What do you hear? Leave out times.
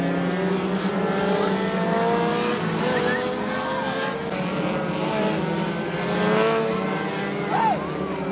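Several figure-8 race cars' engines running and revving together as they lap the track, pitches rising and falling as cars accelerate and pass, with a few short tire squeals.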